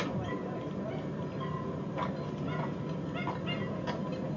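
Boat engine idling, a steady low rumble, with scattered knocks and clicks over it.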